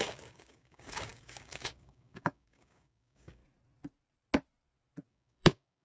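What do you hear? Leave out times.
Plastic trading-card packaging being torn open and crinkled, in bursts with a pause between.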